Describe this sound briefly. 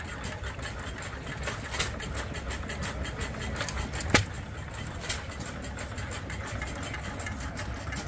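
Antique stationary gas engines running.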